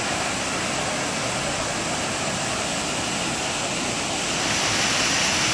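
Shaki waterfall's water falling onto rocks: a steady rushing noise that grows louder and more hissing about four seconds in.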